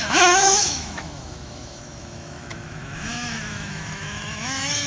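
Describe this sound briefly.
Traxxas Revo 3.3 RC truck's small two-stroke nitro engine revving up and down in repeated bursts of throttle as the truck is driven, with quieter lulls where it drops back between the loud revs.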